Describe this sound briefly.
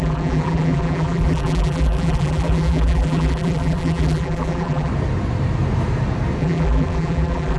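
ICNG intercity electric train running along the line: a steady low rumble that holds constant throughout.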